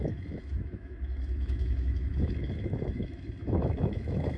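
Rock-crawler buggy's engine revving in repeated short throttle bursts over a deep rumble as it pulls up a steep rock ledge, the bursts coming thickest near the end.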